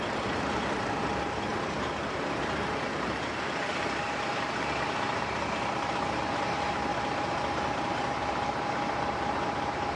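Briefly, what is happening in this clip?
Diesel semi-truck engines idling: a steady rumble with a low, even pulsing.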